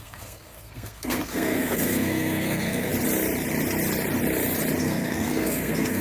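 Battery-operated sprayer pump starts about one and a half seconds in and runs steadily, spraying a paste mixture onto a pomegranate tree trunk.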